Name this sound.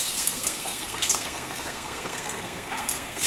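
frying oil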